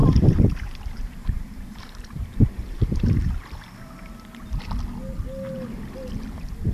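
A single wooden paddle dipping and pulling through the water as a coracle is paddled along, with a few splashes and swirls. A louder low rush of wind on the microphone comes in the first second.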